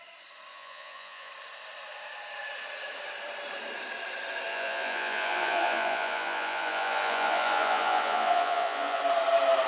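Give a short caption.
An electric commuter train on the Joban Line running alongside the platform. Its motor whine slowly falls in pitch as it grows louder, which is typical of a train braking into the station.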